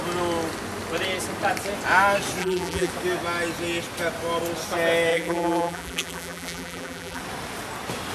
Porto, Rue Alexandro Herculano - homeless chant
a homeless man chanting in front of a cafe. buses leaving and arriving at the bus depot nearby.